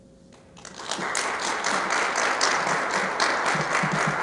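Crowd applause starting about a second in: many hands clapping steadily together.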